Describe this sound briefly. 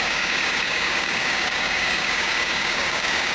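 Band sawmill running steadily with no load, a constant mechanical drone with a steady high whine and no cutting in progress.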